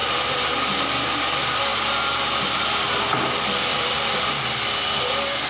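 Table saw running steadily as a sheet of plywood is cut, a loud, even machine noise.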